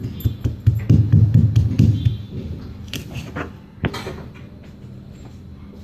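Stone pestle pounding garlic cloves in a stone mortar: a quick run of dull knocks, then a few single strikes.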